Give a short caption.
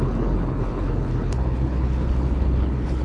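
A car driving at road speed, heard from inside the cabin.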